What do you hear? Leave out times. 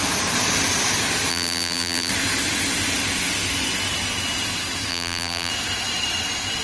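PKP Intercity EP07 electric locomotive hauling passenger coaches past on the station track.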